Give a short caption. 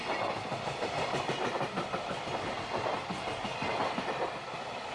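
JR Freight container train passing close by.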